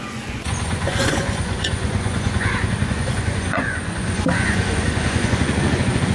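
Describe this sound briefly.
Sharp clinks of a steel cake pot and knife as a baked cake is freed and turned out onto a glass plate.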